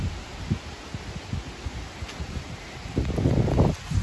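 Wind buffeting the microphone of a handheld camera on the move: an uneven low rumble with scattered thumps, swelling louder near the end.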